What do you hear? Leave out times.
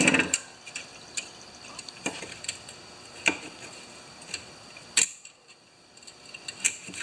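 Irregular light metallic clicks and clinks, in clusters, of needle-nose pliers and the coiled recoil spring being worked by hand in the starter housing of a Honda HRA214 mower, as the spring end is bent back into shape.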